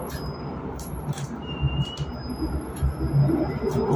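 Foil lid being peeled off a plastic sour cream tub, with a few small crinkles and clicks.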